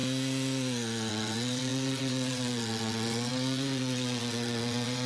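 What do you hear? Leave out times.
Stihl two-stroke chainsaw running at high revs while cutting lake ice.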